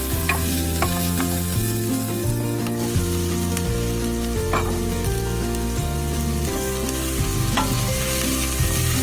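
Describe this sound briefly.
Chopped onion and string beans sizzling in a hot stainless steel pot as they are stirred with a wooden spoon, with a few light knocks of the spoon against the pot.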